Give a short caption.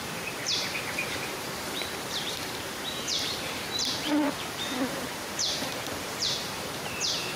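A small bird calling over a quiet background.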